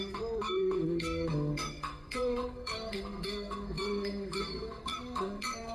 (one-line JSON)
{"title": "Taipei City Hakka Cultural Park - Hakka Culture Traditional Ceremony", "date": "2013-10-19 16:06:00", "description": "Hakka Culture Traditional Ceremony, Binaural recordings, Sony PCM D50 + Soundman OKM II", "latitude": "25.02", "longitude": "121.52", "altitude": "12", "timezone": "Asia/Taipei"}